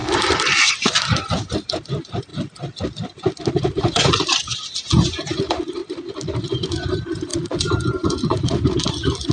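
A plastic plate fanned rapidly over a smoking charcoal stove to get the fire going: quick rhythmic puffs of air, several a second. A single sharp click comes a little over three and a half seconds in.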